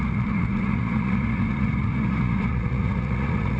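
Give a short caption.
Road vehicle engine droning steadily during a drive.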